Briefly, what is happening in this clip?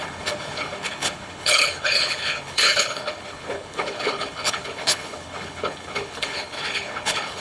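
Metal parts being handled and fitted on a milling machine table: scattered light clinks and taps of an aluminum casting and steel jig pieces.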